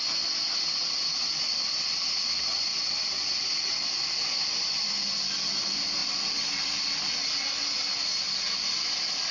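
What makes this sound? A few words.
band saw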